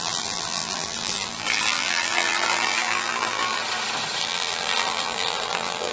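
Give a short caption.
High-capacity drum wood chipper running and chipping wood waste.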